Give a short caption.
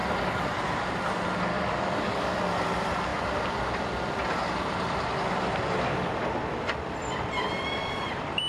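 Volvo A35 articulated dump truck's 12-litre six-cylinder turbo diesel running as the truck drives.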